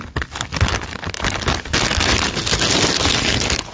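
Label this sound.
rustling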